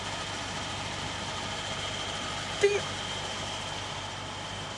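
Steady hum of an idling engine with an even hiss over it, broken by one brief short sound about three seconds in; the sound cuts off suddenly near the end.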